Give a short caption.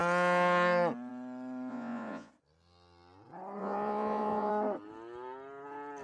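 Dairy cattle mooing: a series of long, drawn-out calls with short pauses between them, some rising and falling in pitch.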